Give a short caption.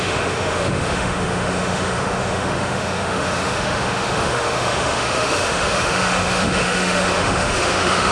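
Jet engines of an Airbus A330 on landing approach.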